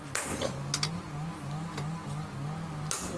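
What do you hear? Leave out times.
Hand hammer striking a red-hot steel knife blade on a steel anvil stake.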